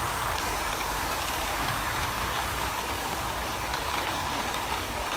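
Model freight train rolling past on the layout track: a steady hum and rumble from the locomotive motors and wheels, with a few light clicks.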